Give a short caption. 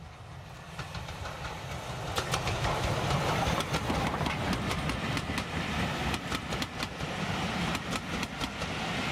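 A steam-hauled passenger train passing close by.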